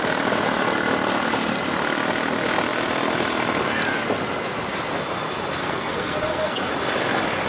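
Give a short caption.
Busy city street ambience.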